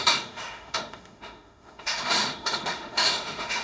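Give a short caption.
Steel scaffolding being taken apart.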